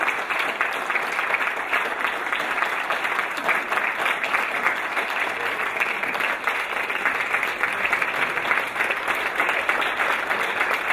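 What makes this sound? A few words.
applause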